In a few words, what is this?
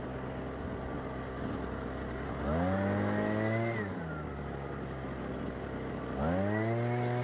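leaf blower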